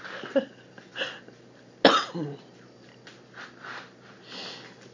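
A person coughs once, sharply, about halfway through, with a few quieter short noises around it.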